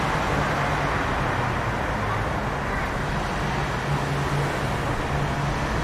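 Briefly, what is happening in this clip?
Traffic on a rain-wet city street: a continuous hiss of tyres on the wet road that slowly swells and fades as vehicles pass, over a low steady engine hum.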